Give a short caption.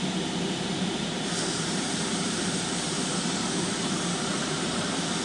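Steady machine noise with a loud hiss over it. The hiss cuts out and comes back several times, as a trigger released and pressed again would make it.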